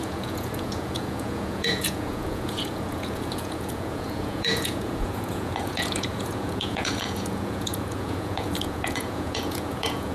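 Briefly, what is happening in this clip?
Marinated cherry tomatoes being put into a glass jar: soft wet squishes and drips as they go in.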